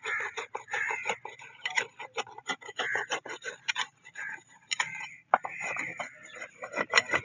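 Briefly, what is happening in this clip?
Farrier's steel hoof rasp filing a horse's hoof wall in many short, rapid scraping strokes.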